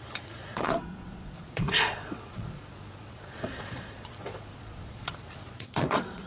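Small jewellery parts, a metal necklace clasp and pearls, clicking and clinking as fingers work them: a few sharp clicks, the sharpest about half a second in and two close together near the end. A faint low hum runs underneath.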